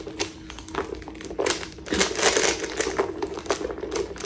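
A quilted leather Saint Laurent envelope bag being handled and turned over: its gold metal chain strap clinks and the bag rustles in a string of small irregular clicks and crinkles.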